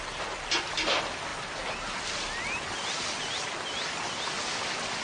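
Bald eagle giving a string of about five short, high chirps, the first a longer rising note, over a steady outdoor hiss. Two short clicks come about a second in.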